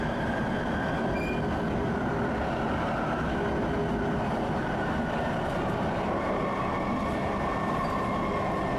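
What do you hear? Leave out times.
SMRT C151 metro train heard from inside the carriage as it runs between stations. A steady rumble of wheels on the rails carries the traction motors' whine.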